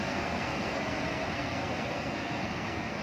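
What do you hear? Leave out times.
Steady rain falling on the yard and roofs, an even unbroken hiss.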